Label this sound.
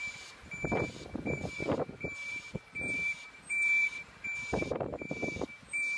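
reversing alarm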